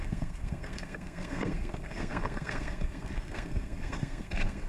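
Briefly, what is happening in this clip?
Mountain bike riding over a rocky dirt trail: wind buffeting the microphone under frequent clicks and knocks from the bike rattling over stones.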